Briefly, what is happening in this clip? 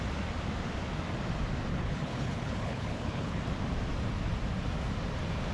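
The Ord River running high and rushing steadily over a concrete causeway, with wind rumbling on the microphone.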